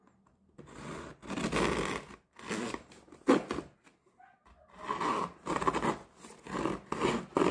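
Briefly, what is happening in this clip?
Teeth of a ryoba Japanese pull saw rasping back and forth across packing tape and cardboard, cutting open a box's taped seam. It comes in several bursts of quick strokes with short pauses between.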